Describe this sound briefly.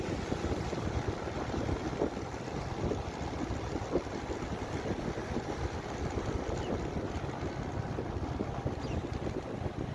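Road traffic heard from a moving vehicle: a steady rush of wind noise and engine hum, with motorcycles and cars running close by.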